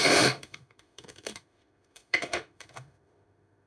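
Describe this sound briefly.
Electric food processor chopping cubes of seasoned meat into sausage mince.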